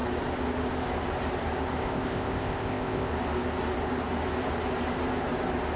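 Montreal Metro rubber-tyred train running, heard from inside a car: a steady, loud rumble with a low, even hum over it.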